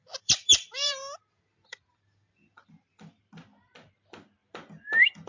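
Indian ringneck parrot: two sharp clicks about half a second in, then a short wavering call; after that, soft taps of its beak working a wooden stick about twice a second, with short rising chirps near the end.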